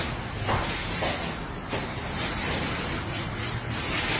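Paint being worked onto a wall by hand: repeated rubbing swishes about twice a second.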